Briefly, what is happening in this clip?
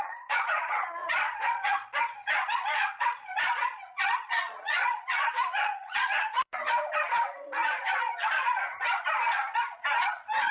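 Three small dogs, one of them a Maltese, barking all out together: rapid, overlapping, high yapping barks without a break.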